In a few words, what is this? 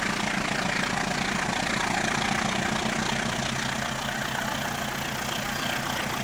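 diesel locomotive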